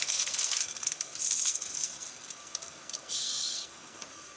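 Dry crackling and rustling as dried aosa seaweed is shaken into a pot of miso soup, dying away about two seconds in. A short steady hiss follows about three seconds in.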